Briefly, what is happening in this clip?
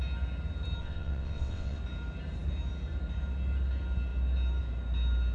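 Commuter train locomotive running as it rolls slowly through a rail yard: a steady low rumble with a constant high-pitched whine over it.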